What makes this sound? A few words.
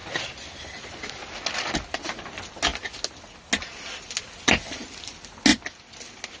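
wood striking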